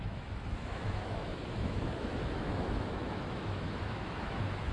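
Ocean surf washing onto a sandy beach, a steady rush of noise that swells about a second in, with wind rumbling on the microphone.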